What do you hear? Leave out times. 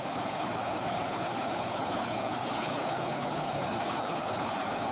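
A swollen river rushing steadily through the concrete piers of a bridge.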